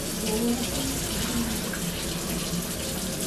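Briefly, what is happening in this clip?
Kitchen faucet running into a stainless steel sink, the water pouring over a head of hair as it is rinsed.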